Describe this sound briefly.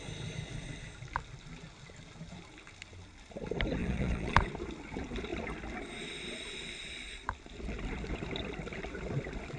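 Scuba diver breathing through a regulator underwater.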